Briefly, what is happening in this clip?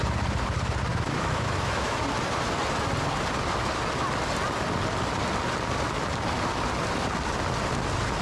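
Torrential rain pouring onto a wet street, a steady dense hiss.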